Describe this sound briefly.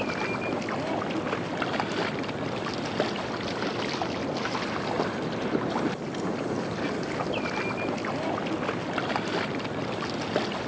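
Steady wash of sea water and wind noise with scattered light splashes, and a few short high whistles.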